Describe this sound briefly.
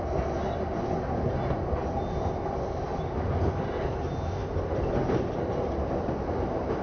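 E235-series electric commuter train running, heard from inside the front car: steady rolling noise with clickety-clack from the wheels over rail joints and points.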